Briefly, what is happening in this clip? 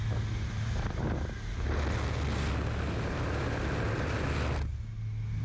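Cessna 182's piston engine and propeller droning steadily, with wind rushing in through the open jump door.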